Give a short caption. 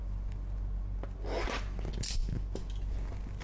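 Cellophane shrink-wrap on a trading-card box being scraped and slit open with a cutting tool, with plastic rubbing. It comes as a few short scratchy strokes.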